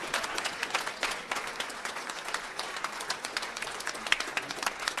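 Audience applauding: many people clapping together, steady and dense.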